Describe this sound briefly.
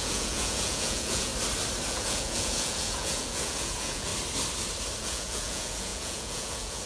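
Heisler geared steam locomotive working.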